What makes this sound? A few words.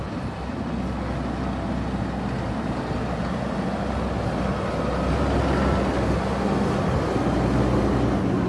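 tractor engine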